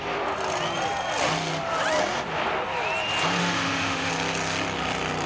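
A monster truck's engine runs hard as the truck jumps over crushed cars and drives off across the dirt. It is mixed with the steady noise of a large crowd, with scattered shouts and voices.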